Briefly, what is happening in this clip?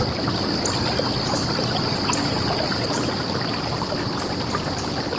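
Steady hiss with a constant high-pitched whine and a few faint ticks, but no distinct events: a background noise floor.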